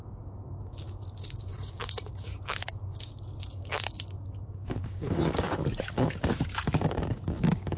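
Pufferfish held in a fish grip, making irregular scraping, crunching clicks and squeaks as it pumps itself up, likened to someone working a foot pump. The sounds turn louder and denser about halfway through.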